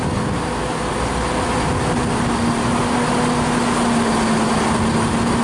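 Class 175 diesel multiple unit's underfloor Cummins diesel engines running as it pulls out of the station, a steady drone with a steady hum setting in about two seconds in.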